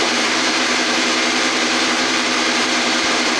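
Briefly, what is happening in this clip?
Hydromat EPIC R/T 16-station CNC rotary transfer machine running in the cut on brass valve parts: a steady mechanical whir of tool spindles and machining with a constant hum and a higher whine.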